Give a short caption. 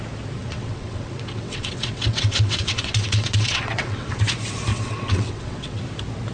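Paper handled and pressed down by hand.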